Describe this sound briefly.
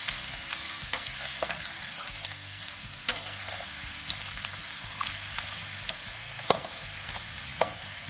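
Crabs and sliced onions sizzling in a hot metal wok while a metal spatula stirs and turns them, with a steady frying hiss and scattered sharp clacks of the spatula against the wok.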